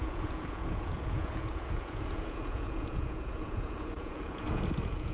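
Wind buffeting the microphone, with a low, uneven rumble, over the steady road noise of mountain bike tyres rolling on bitumen while riding.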